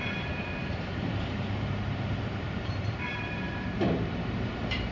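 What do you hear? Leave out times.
Astra Siemens Imperio tram coming down off a low-loader trailer onto the rails. There is a low rumble and a few sharp metallic clanks.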